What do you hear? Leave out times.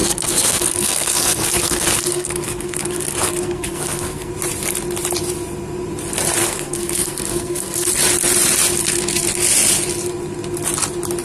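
Clear plastic bags crinkling and rustling in irregular bursts as sandwiches and small soy milk cartons are handled and packed into them, over a faint steady hum.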